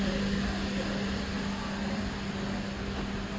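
Automatic cable coiler running with its winding arms turning slowly at a low speed setting: a steady machine hum with a constant low tone under an even whirring noise.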